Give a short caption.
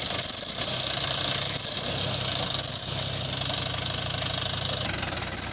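Mahindra 575 DI tractor's diesel engine running steadily while it hauls a loaded trolley over loose soil.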